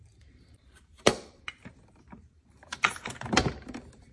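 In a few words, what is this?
coffee maker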